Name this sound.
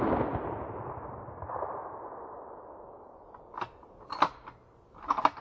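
rifle shot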